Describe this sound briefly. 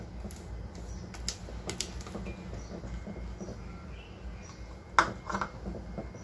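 Silicone spatula stirring thick cake batter in a stainless steel bowl: irregular soft scrapes and taps against the bowl, with a few sharper knocks.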